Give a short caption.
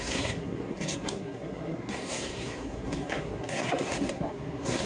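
Thick muffin batter being stirred by hand in a plastic mixing bowl: irregular scraping and rubbing strokes of the utensil against the bowl, as the dry ingredients are worked into the wet mixture.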